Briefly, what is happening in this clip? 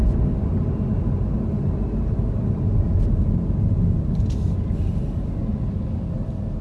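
Inside a car pulling away from a stop and driving in city traffic.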